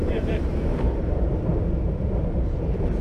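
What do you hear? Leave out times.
Light aircraft's engine and propeller heard from inside the cabin during the climb: a loud, steady low drone.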